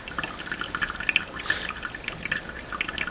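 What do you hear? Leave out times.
Hot water poured in a thin stream from a stainless gooseneck coffee pot onto ground coffee in a paper-lined Hario V60 dripper.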